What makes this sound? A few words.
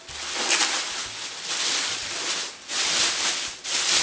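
plastic bag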